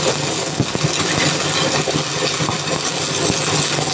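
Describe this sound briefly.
Gas-shielded flux-cored wire welding arc crackling and sizzling, with sharp pops of spatter.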